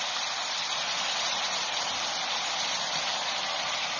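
Pork pieces sizzling in hot oil in a metal wok, a steady hiss, with a couple of clicks of the metal spatula against the wok right at the start.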